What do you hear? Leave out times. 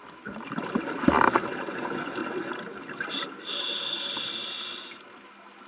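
Scuba breathing through a regulator underwater.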